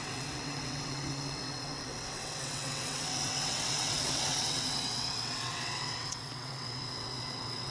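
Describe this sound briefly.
Electric RC helicopter (eSky Belt CP on a B.A.D. flybarless frame) in flight: a steady high motor whine with rotor hum.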